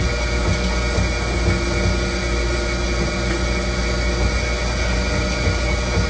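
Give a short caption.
Hemodialysis machine running: a steady hum with several held tones from its pumps and water flow. A few faint clicks come through.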